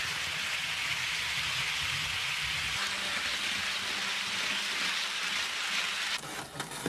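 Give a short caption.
HO scale model trains rolling along the track, a steady hiss-like rolling noise.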